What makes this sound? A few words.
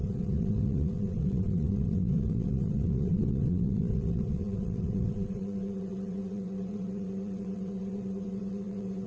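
hum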